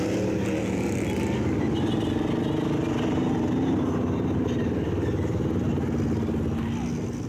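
Off-road vehicle engines, ATVs and lifted pickup trucks, idling steadily at close range, fading out near the end.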